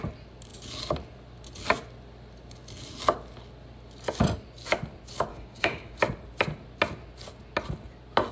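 Kitchen knife cutting through an onion onto a wooden cutting board: a few spaced cuts, then quicker steady chopping from about halfway through, about two and a half cuts a second.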